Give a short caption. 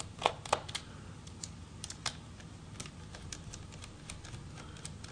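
Small Phillips screwdriver backing out the battery screws inside a Lenovo ThinkPad T470: scattered light clicks and ticks of the bit turning in the screws.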